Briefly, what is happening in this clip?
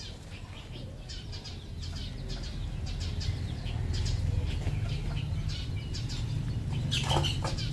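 Red junglefowl moving about with wings flapping and many scattered small clicks and scratches.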